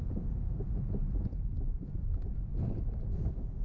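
A car driving slowly along a city street, heard from inside the cabin: a steady low rumble of engine and road noise.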